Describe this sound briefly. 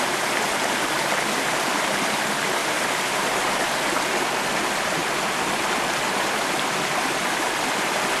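Small stream running over rocks and down little cascades: a steady rush of water.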